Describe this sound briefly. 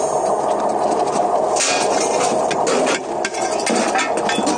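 Metal clinks and knocks of hand tools and clamp parts against a steel rail as a thermit-welding mould is fitted, over a steady mechanical hum and workers' voices.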